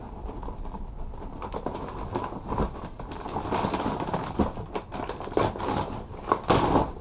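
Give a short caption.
Brown kraft packing paper rustling and crumpling as hands pull it aside in a cardboard box, an irregular crackle with a few louder snaps.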